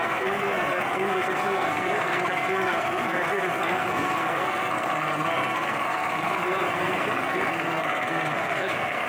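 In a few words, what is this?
welding machine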